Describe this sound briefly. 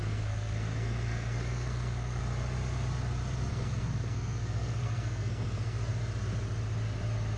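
Side-by-side utility vehicle's engine running at a steady pace while driving, a constant low drone that holds its pitch.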